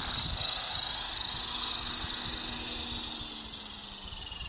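Electric RC helicopter's motor and rotor whine, steady and high-pitched, then dropping in pitch and fading about three seconds in. Wind rumbles on the microphone throughout.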